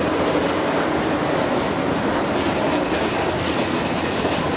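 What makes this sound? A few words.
subway train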